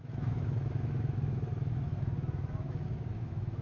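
A small engine running steadily at idle, a low even rumble, with faint voices behind it.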